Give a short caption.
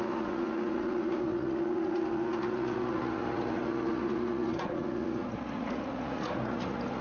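Y81-3150 hydraulic metal baler's power unit running with a steady whine made of two tones.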